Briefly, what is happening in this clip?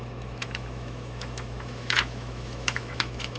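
Clear plastic protective film crackling as it is peeled off a drawing tablet's screen.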